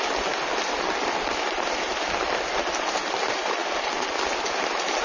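Thunderstorm rain falling steadily on tree leaves and a roof edge with its gutter: an even hiss with scattered drop taps.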